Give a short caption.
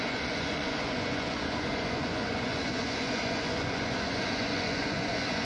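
Bombardier CS100 airliner's Pratt & Whitney PW1500G geared turbofan engines running at taxi power.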